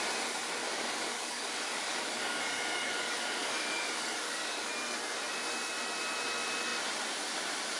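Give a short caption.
Steam locomotive Flying Scotsman blowing off steam: a loud, steady hiss that holds without a break.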